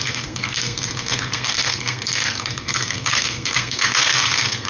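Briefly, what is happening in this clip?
Plastic packaging of a Pokémon card pack crinkling and crackling unevenly as hands work at it, trying to get a thick, hard-to-open package open.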